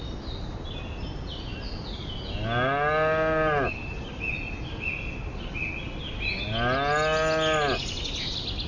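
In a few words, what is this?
reversing beeper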